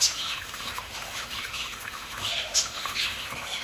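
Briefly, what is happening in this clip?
Budgies chirping in short, repeated high calls over the steady trickle of a small tabletop fountain's water splashing into its bowl.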